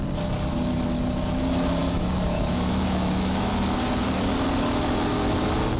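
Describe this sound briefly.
Dirt-track race car engine at racing speed, heard from inside the car, its pitch climbing and falling again and again as the throttle is opened and lifted, lap after lap.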